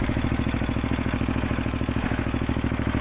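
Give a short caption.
Sears ST/16 garden tractor engine running steadily at idle.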